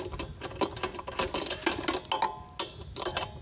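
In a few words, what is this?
socket wrench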